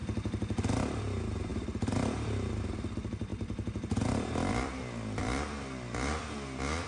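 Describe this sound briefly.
KTM Duke 125 single-cylinder engine breathing through an Akrapovic slip-on exhaust, run with the dB-killer fitted and the catalyst removed.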